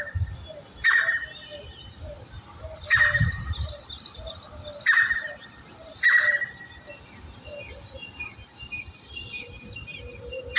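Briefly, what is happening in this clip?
Francolin calling.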